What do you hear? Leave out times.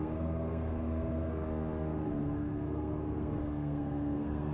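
Boat's outboard motor running under way.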